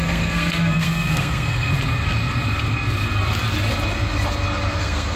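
Steady low drone of a car ferry's engines on the vehicle deck. A higher hum in it fades out about one and a half seconds in, leaving a lower rumble, with a faint click about half a second in.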